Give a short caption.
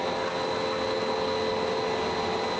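SKJ350 flat-die pellet mill running steadily under load while it presses out pellets: a loud, even machine noise with several steady high whines from the drive over it.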